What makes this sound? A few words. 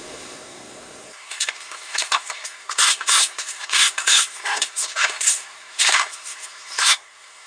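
drill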